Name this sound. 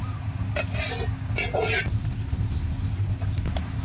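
spatula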